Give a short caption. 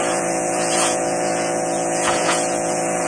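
Pressure washer running steadily, its motor hum under the hiss of the water jet spraying the old bus's roof.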